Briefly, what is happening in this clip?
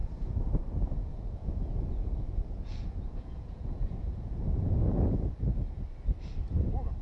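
Wind buffeting an action camera's microphone high on an open chimney top: a loud, steady low rumble.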